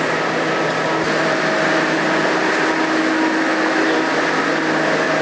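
Steady mechanical hum and hiss of a subway train standing at the platform with its doors open, with a few steady tones running through it.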